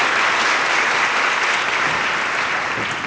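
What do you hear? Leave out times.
Concert hall audience applauding.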